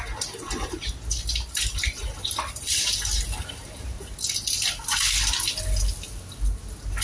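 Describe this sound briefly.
Water splashing and dripping as rags are worked by hand in a plastic bucket, in short irregular splashes.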